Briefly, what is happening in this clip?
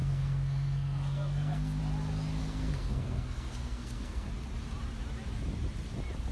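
Sports car engines running at low revs as the cars roll slowly past.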